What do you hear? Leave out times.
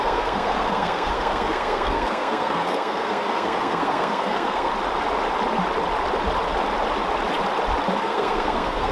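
A small rapid running over rocks into a lake gives a steady rush of water.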